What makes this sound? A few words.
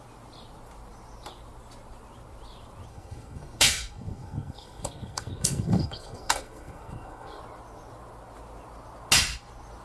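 air rifle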